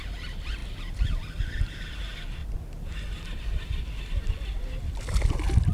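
A hooked bass being fought on a spinning rod and reel. About five seconds in, the fish splashes at the surface as it throws the hook.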